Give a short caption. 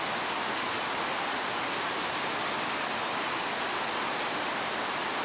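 River rapids: whitewater rushing over rocks, a loud, steady rush of water.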